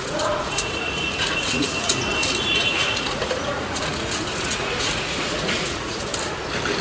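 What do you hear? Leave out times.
Scattered light clicks and knocks of arrows being handled and counted, over faint indistinct voices.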